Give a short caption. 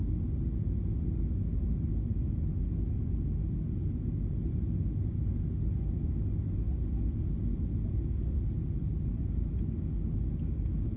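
Cabin noise inside a Boeing 737-800 with CFM56 engines during final approach, touchdown and runway rollout: a steady low rumble of engines and airflow. Late on the rumble swells briefly, with a faint thin whine over it, as the jet rolls down the runway.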